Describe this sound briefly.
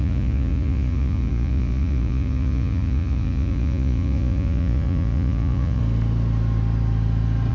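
McLaren 570S Spider's twin-turbo V8 idling steadily.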